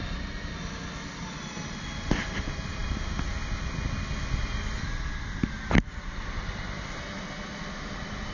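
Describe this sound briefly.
Heavy-equipment engine running steadily, with a few sharp knocks along the way.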